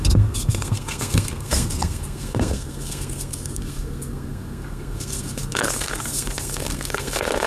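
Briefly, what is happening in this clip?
Hands crushing and squeezing blocks of reformed gym chalk coated in thick glitter paste, giving irregular bursts of crunching and crackling with sharp snaps as the blocks give way.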